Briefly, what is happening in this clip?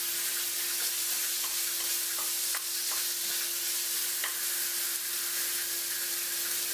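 Chicken and vegetables sizzling steadily in hot oil in a wok while being stir-fried with a spatula, with a few light scrapes and taps of the spatula on the pan. A steady low hum runs underneath.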